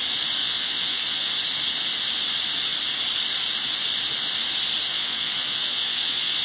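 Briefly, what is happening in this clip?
Vacuum cleaner running steadily with a loud, airy high-pitched whine, its hose nozzle sucking air through a Lego vacuum engine to drive it.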